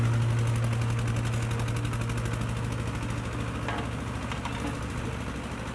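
Motor-driven mincing machine running with a rapid, even mechanical pulsing while raw feed is pushed into it for the catfish. A low steady hum slowly fades underneath, and a few faint clicks of material and tools come near the middle.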